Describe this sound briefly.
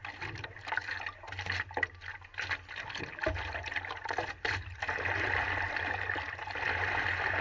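Water lapping and splashing against a stand-up paddleboard, with many small irregular splashes, heard close from a camera on the board's deck.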